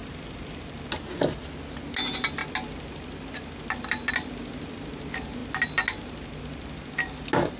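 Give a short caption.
Scattered small metallic clicks and clinks as the lid and nut on a brass Hero steam engine sphere are fitted and tightened with pliers.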